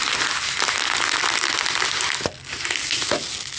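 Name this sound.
plastic bag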